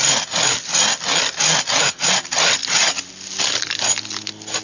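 Hand saw cutting through a thin stick in quick, short back-and-forth strokes, about three a second. The strokes stop about three and a half seconds in.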